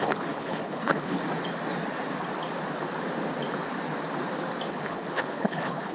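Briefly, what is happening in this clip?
Steady rushing of a trout stream's flowing water.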